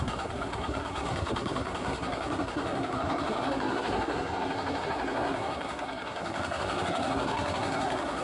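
Portable drum concrete mixer's engine running steadily.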